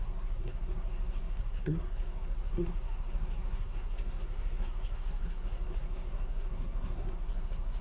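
Steady low electrical hum from the recording setup, pulsing in a fast regular flutter. Two short clicks come about two and three seconds in.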